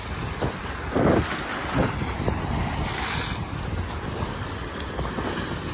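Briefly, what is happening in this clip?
Waves crashing against rocks and a concrete seawall, the water rushing and splashing over the stones in repeated surges. Heavy wind buffets the microphone as a low rumble throughout.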